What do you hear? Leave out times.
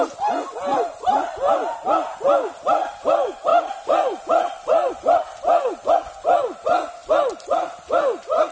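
A group of men chanting a rhythmic war cry in unison.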